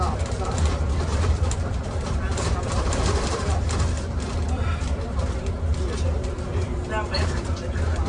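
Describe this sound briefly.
Cabin noise inside a moving Alexander Dennis Enviro500EV battery-electric double-decker bus: a steady low road rumble with rattling from the interior fittings and a steady hum from the electric drive.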